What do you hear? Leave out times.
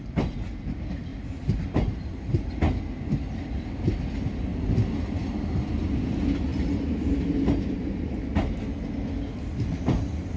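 Thameslink Class 700 electric multiple unit rolling slowly past, its wheels clicking irregularly over rail joints and pointwork above a steady running rumble.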